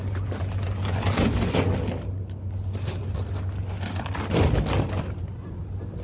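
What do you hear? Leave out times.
Full paper yard-waste bags of shredded leaves being lifted and dropped into a trailer bed. Stiff paper crinkles and rustles.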